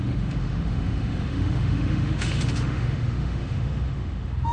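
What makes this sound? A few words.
monkey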